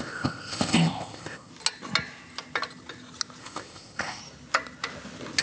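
Small metallic clicks and clinks, about ten of them at irregular spacing, as valve springs are squeezed and keepers worked back onto the valves of a 1947 Harley-Davidson cylinder head.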